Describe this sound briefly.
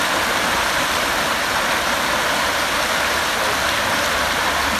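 Steady rush of a shallow river running over a rocky bed.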